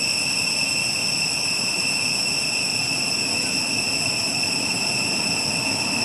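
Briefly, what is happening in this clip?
Vehicles passing on a road, swelling and fading several times, over a steady high-pitched whine.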